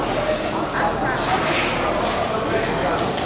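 Indistinct chatter of spectators in an indoor hall, several voices talking over one another at a steady level.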